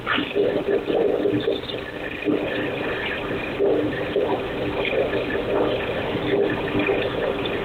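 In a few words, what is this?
room tone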